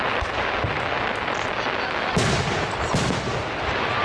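Aerial fireworks shells bursting: two loud booms under a second apart about halfway through, with smaller reports scattered around them, over a steady background noise.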